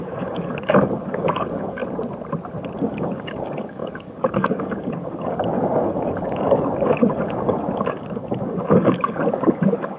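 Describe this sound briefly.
Rough sea water splashing and slapping against the hull of a Jackson Cuda 14 sit-on-top kayak as it is paddled through choppy waves, with irregular splashes from the paddle blades.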